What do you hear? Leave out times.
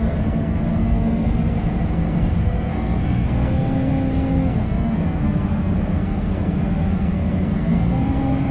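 Scania K270UB bus's five-cylinder diesel engine and driveline heard from inside the passenger saloon while driving.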